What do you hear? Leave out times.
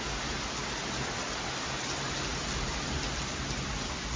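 Heavy hurricane rain pouring through a tree canopy, with gusting wind and a dense patter of drops.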